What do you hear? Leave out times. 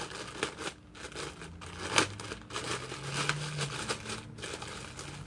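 Clear plastic wrapping crinkling and crackling in the hands as a microphone shock mount is unwrapped.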